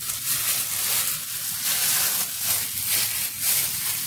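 Soft, uneven plastic rustling from clear plastic food-prep gloves as raw bacon strips are picked up and laid over chicken, over a steady hiss.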